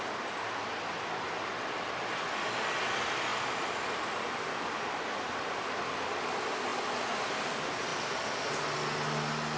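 Steady city traffic noise, swelling a little in the middle. Near the end a passing vehicle adds a low engine hum.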